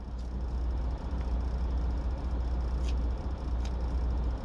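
Steady low hum of an idling truck engine heard inside the cab, with a few faint clicks.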